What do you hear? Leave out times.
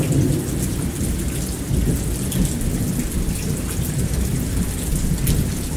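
Heavy rain falling steadily, a dense hiss with the patter of individual drops.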